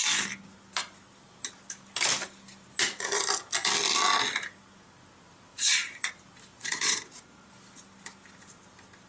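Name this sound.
plastic packaging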